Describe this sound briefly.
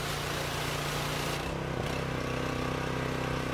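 Westinghouse 3400 PSI gas pressure washer engine, just caught after a pull-start, running steadily.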